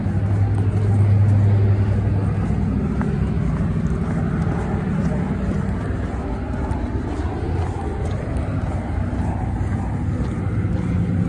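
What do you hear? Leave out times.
Steady rumble of road traffic from a nearby highway.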